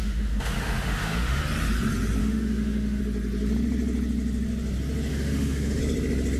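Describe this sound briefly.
Engines revving hard under load, the pitch rising and falling.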